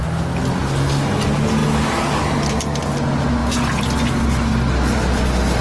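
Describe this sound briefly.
Water splashing and dripping as a bare motorcycle alloy wheel is worked by hand in a water basin, with short splashes, over a steady engine hum.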